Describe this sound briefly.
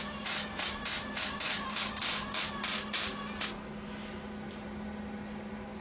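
Electric arc welding on a metal keg.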